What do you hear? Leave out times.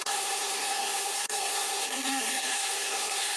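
Steady faint hiss with a constant hum.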